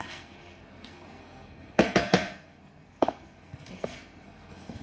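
Spatula knocking and scraping in a plastic tub while margarine, sugar and eggs are beaten by hand: three sharp knocks in quick succession about two seconds in, another about a second later, then lighter taps.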